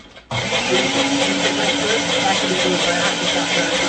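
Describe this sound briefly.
Single-serve push-down blender running with blueberries and blueberry vodka in the cup.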